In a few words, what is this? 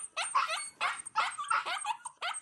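dog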